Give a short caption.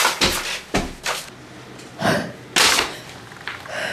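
Footsteps of someone in flip-flops climbing carpeted stairs.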